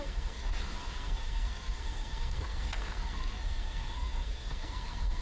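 Low steady rumble of wind and water lapping around a small boat on open water, with a faint click about three seconds in.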